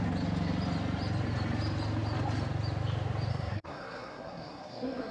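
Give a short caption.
Birds chirping in quick repeated notes over a low hum.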